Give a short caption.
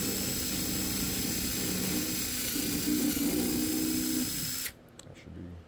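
Power drill running steadily, boring a hole through a plastic storage case.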